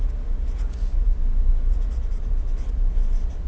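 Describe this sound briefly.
A pen writing on paper: short, scratchy strokes coming in irregular runs. Under it runs a steady low hum.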